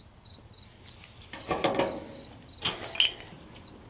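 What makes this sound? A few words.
cricket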